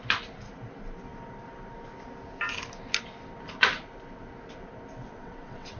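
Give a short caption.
Hollow plastic letter shapes clicking and clacking as they are set down one at a time on the steel cutter discs of a shredder that is not running: a series of light, sharp clicks at irregular intervals.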